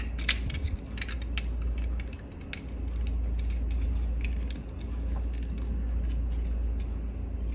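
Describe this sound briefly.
Plastic Megatron transforming figure being handled and worked: irregular clicks and snaps of its plastic parts and joints.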